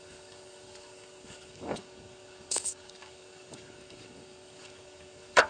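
Small tube of thread locker tapping against the stainless steel nuts and bolts of an aluminum boat's floor frame: a few light clicks, a quick double click, and one sharper, louder click near the end, over a faint steady hum.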